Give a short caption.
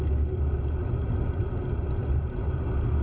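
Riding noise from a handlebar-mounted camera.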